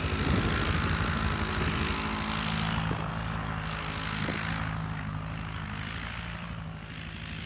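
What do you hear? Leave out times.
ATV engine held at steady high revs while the quad spins its wheels through deep snow.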